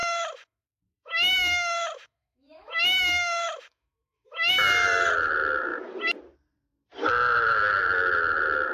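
A domestic cat meows three times, each meow short and falling in pitch at the end, with a fourth meow about four and a half seconds in. From there a different, longer sound takes over: a steady high tone over a low wavering note, heard twice.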